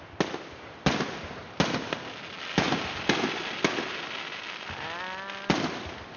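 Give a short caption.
Aerial firework shells bursting overhead.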